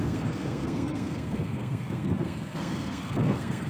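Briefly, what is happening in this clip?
Wind buffeting the microphone of a moving motorcycle, over the bike's engine and passing road traffic.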